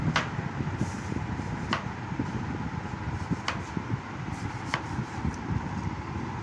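Kitchen knife slicing an apple on a wooden cutting board, the blade tapping the board four times, about one every one and a half seconds, over a steady low background noise.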